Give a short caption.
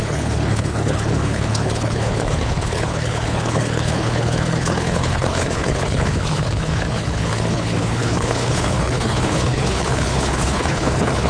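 De Havilland DH-83 Fox Moth's Gipsy Major four-cylinder engine heard from the open cockpit. It runs at low power.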